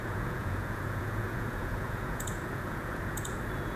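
Two sharp computer mouse clicks about a second apart, over a steady low hum and hiss of the recording room.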